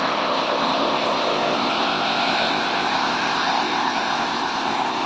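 Decorative fountain splashing steadily: a spiky dandelion-sphere jet and a ring of arcing jets falling into a round pool.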